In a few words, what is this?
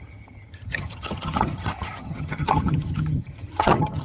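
firewood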